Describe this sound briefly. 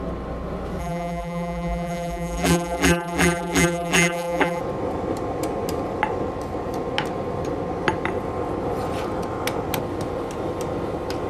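Blacksmith's hand hammer striking red-hot steel, forging and looping the rat-tail tang of a Damascus knife.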